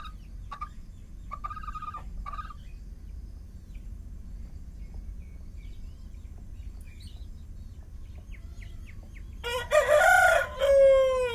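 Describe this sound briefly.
Chicken calls: a rooster crowing.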